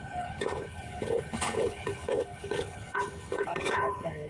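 Metal ladle stirring snail meat and spices in a metal cooking pot over a fire. It makes rhythmic scraping strokes against the pot, about two a second, some with a slight metallic ring.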